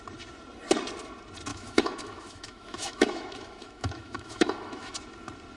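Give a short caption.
Tennis rally.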